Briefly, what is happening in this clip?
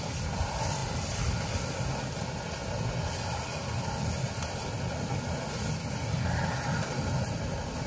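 Tomatoes frying in a wok over a portable gas camping stove, a steady rushing noise with the scrape of a spatula stirring them.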